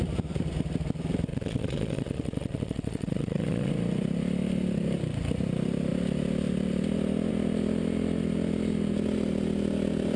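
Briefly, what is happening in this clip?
Motocross dirt bike engine at full riding pace, revving up and down through the gears.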